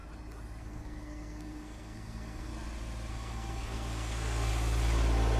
University of Colorado Boulder, Regent Drive, Boulder, CO, USA - Walk along the campus
4 February 2013, 14:35